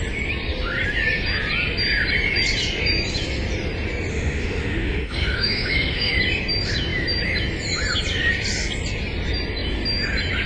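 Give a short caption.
Songbirds chirping and singing: a dense chorus of short calls and trills over a steady faint hiss, as in a recorded nature ambience.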